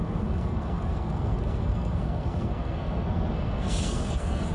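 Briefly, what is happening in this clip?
Steady low rumble of a car's engine and tyre noise on the road, heard from inside the moving car.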